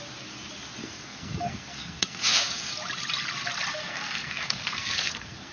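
Water poured from a pot into a large metal wok, splashing steadily for about three seconds, starting a little after two seconds in and cutting off near the end.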